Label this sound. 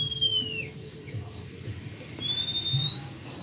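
bird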